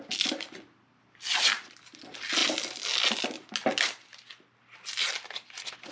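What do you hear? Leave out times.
Blue painter's tape being peeled and torn off, and clear plastic wrap crinkling as it is pulled away from a vase, in irregular bursts of tearing and rustling.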